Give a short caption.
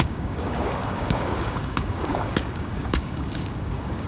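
Chopping at a coconut.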